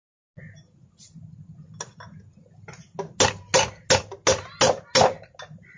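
A few light taps, then six sharp metallic strikes about three a second: a hammer on a steel rod driving a worn wheel bearing out of a Honda Shine's alloy wheel hub.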